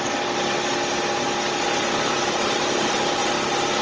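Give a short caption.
Tractor-driven circular sawmill running, with the tractor engine and the spinning saw blade making a steady hum at fixed pitches.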